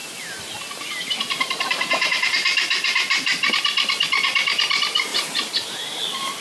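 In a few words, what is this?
animal call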